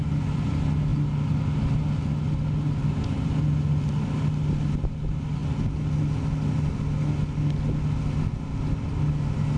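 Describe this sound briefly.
New Holland CX8070 combine harvester running steadily while cutting winter barley: a constant deep engine drone from the working machine.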